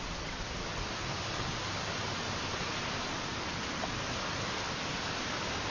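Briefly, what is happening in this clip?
Steady rush of the Dabašnica river's flowing water, an even hiss-like roar with no breaks.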